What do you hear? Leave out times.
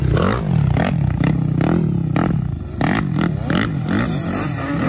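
ATV engine running under throttle, its pitch rising and falling as it revs up and eases off.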